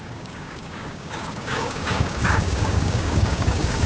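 An eight-dog sled team running toward and past the listener on a packed snow trail: the dogs' footfalls and breathing, growing louder as they close in. From about halfway a low rushing noise builds as the sled draws level.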